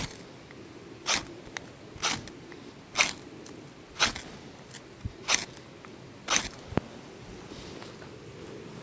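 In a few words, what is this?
ferro rod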